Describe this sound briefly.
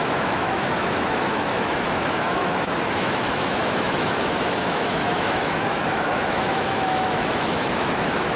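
Steady rush of a waterfall and shallow cascades pouring over rock ledges.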